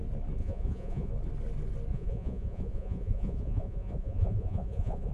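Small boat at sea with its outboard motor idling: a steady low rumble and hum mixed with wind and water noise.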